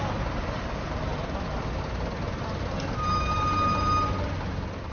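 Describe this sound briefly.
Road traffic at a queue of idling cars and trucks, with a steady low engine hum.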